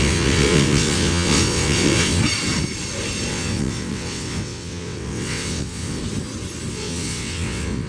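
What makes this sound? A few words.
freight train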